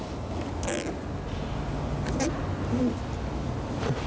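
Short squeaks and creaks of hands sliding and pressing wet tint film onto a plastic headlight lens, a couple of them around two and a half and three seconds in, over a steady low hum.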